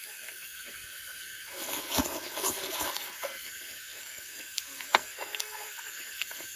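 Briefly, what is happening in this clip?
Eating sounds: chewing and mouth noises.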